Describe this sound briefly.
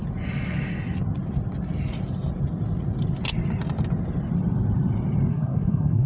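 Steady low rumble of a running car heard from inside the cabin. Over it are a few sharp plastic clicks and rustles as DVD discs are pressed off the hubs of a plastic DVD case and handled.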